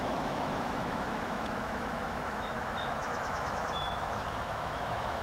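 Distant Norfolk Southern freight train led by EMD diesel locomotives (a GP-series Geep and an SD40-2) approaching: a steady low rumble and wash of engine and rail noise, with no horn yet.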